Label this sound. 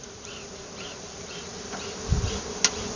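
honeybees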